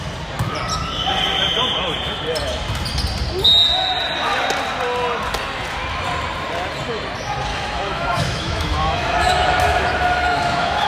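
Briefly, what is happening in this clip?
Indoor volleyball rally: the ball being struck, sneakers squeaking on the wooden court in short high squeals, and players calling out, all echoing in a large sports hall.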